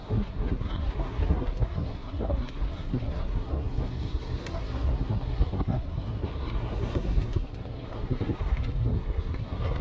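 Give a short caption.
Wind buffeting the microphone while a Trek Marlin 7 mountain bike rides fast over a rough gravel and dirt track, with a steady rumble of tyres on gravel and constant small rattling jolts from the bumps.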